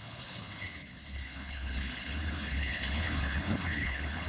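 Off-road 4x4 engine running under load, getting louder about a second in.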